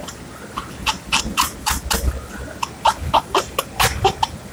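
Makeup sponge dabbing foundation onto the back of a hand: a faint, irregular run of about fifteen short, sharp taps, starting about a second in and stopping shortly before the end.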